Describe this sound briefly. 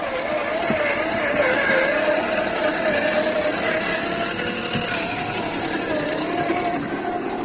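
RC rock crawler's 550 brushed electric motor and gear drivetrain whining as it crawls over rocks.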